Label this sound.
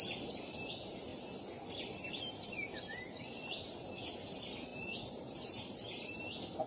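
vehicle and insects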